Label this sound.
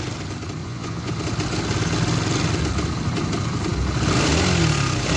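motorcycle engine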